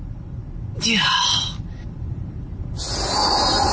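A man's breathy, falling 'yeah' about a second in. From about three seconds in, a steady high chirring of insects begins.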